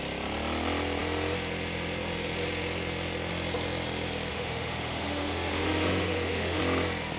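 TDR 300 dirt bike engine running under throttle on a dirt trail. Its pitch rises about a second in, holds, climbs again near the end, then eases off. An even rush of wind and tyre noise runs under it.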